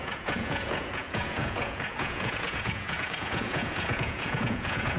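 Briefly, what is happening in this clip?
Tap dancing: a dense, continuous clatter of rapid taps.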